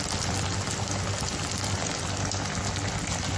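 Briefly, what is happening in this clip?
Potato pakoras deep-frying in hot oil: a steady sizzle with many small crackling pops. A low steady hum runs beneath it.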